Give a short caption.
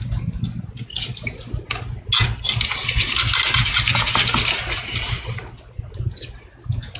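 Small clicks, taps and scraping from a precision screwdriver working screws inside an opened MacBook Pro A1502, mixed with rustle from gloved hands. It comes in several short bouts with a few sharper clicks.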